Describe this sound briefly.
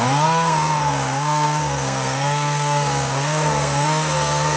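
Partner 351 two-stroke chainsaw cutting a log at full throttle, its pitch wavering under load.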